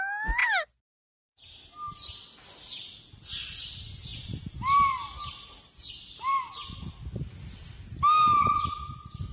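A horse blowing through a plastic recorder held in its mouth: a string of breathy whistled notes at about the same pitch, each bending up and then down, over the rush of its breath, with the longest and loudest notes near the end. A short rising squeak from a parakeet comes right at the start.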